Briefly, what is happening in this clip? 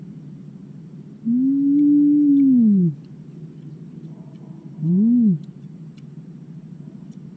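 A woman's closed-mouth "mmm" hums of enjoyment while eating grilled snails.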